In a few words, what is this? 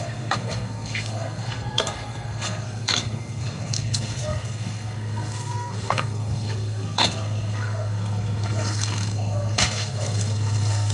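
stones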